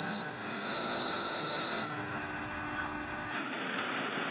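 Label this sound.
metal machining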